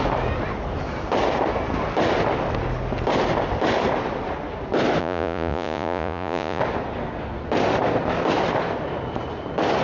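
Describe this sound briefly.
Fireworks display.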